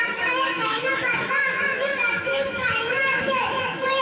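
A boy speaking through a microphone and loudspeaker in long, continuous declaimed phrases, as in a formal speech.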